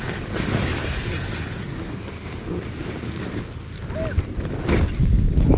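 Wind rushing over the microphone of a camera carried while skiing, louder and heavier in the last second and a half or so.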